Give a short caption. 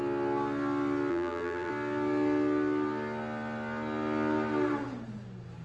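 Polaris RZR Pro R four-cylinder engine on an engine dyno at full throttle, breathing through an aftermarket RPM header and 3-inch straight-through muffler, its pitch climbing steadily toward about 8,850 rpm, past the stock rev limit.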